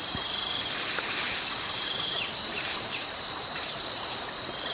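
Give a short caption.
Steady, high-pitched insect chorus.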